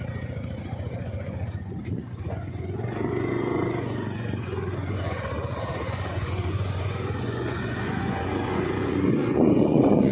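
A motorcycle engine running as the bike passes close by and pulls away, its steady hum fading about eight seconds in. Near the end a louder rough scraping noise takes over.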